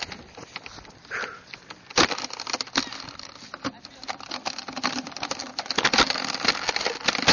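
Dense, irregular clicking and rattling handling noise from a Nerf Quadshot blaster, with a camera mounted on it, being jostled and swung as the player moves.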